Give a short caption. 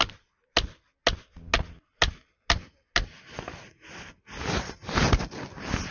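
A hatchet chopping firewood on a chopping log.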